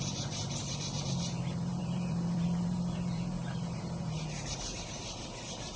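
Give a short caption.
Northern mockingbird scolding with rasping, cicada-like buzzes in three bouts.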